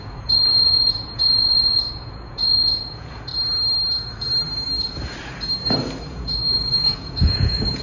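Advanced MX fire alarm control panel's internal fault buzzer beeping, a high-pitched tone pulsing on and off about once a second. The panel is signalling a fault, caused by a ground-floor sounder having been removed. A few low knocks come near the end.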